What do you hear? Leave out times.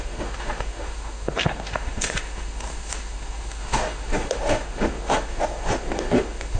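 Close-miked biting and chewing of sesame-seed-crusted buns: a continuous run of small crunches, crackles and chewing sounds over a steady low hum.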